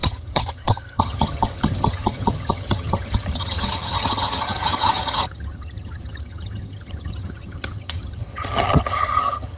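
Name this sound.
mortar and pestle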